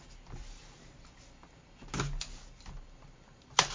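Gloved hands handling a sealed cardboard mini helmet box: light scuffs and taps of cardboard, a soft knock about two seconds in, and a sharp click near the end.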